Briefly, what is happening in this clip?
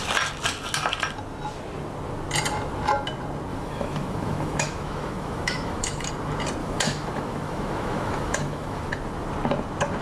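Metal hand tool turning screws into an Ender-3 3D printer's aluminium frame, with scattered sharp metallic clicks and clinks as the tool and screws knock against the metal.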